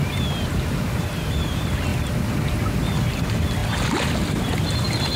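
A brief splash of a striped bass in shallow salt water about four seconds in, as it is held at the surface and released, over a steady low rumble.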